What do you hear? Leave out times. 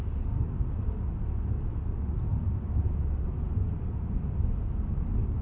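Car driving at road speed: a steady low rumble of tyre and engine noise.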